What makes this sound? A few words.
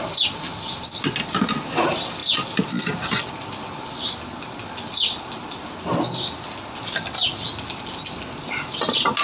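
birds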